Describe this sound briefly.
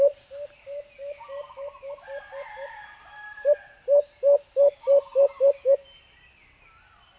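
White-eared brown dove calling.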